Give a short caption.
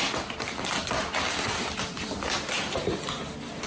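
Cardboard boxes and packaging handled on a tabletop: irregular clicks, taps and light knocks as they are set down and moved.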